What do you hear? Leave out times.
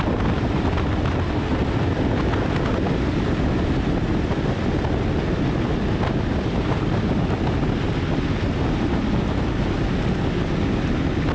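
Wind rushing over a GoPro microphone on a moving motorcycle, with the engine's steady tone faintly underneath, rising and falling slightly in pitch.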